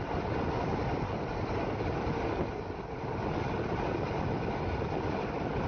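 Steady engine and road noise heard inside the cab of a moving truck.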